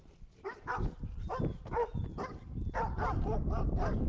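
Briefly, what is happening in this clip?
Dogs barking aggressively at a person they are rushing.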